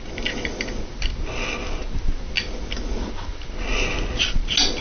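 Hands handling a fixed-blade knife while refitting its handle scale onto the tang: light rustling and small clicks, with two sharper clicks near the end.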